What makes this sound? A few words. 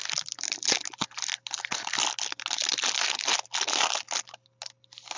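foil wrapper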